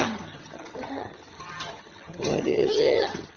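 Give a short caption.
Wrapping paper rustling and tearing in short bursts as a present is unwrapped, with brief children's vocal sounds in between.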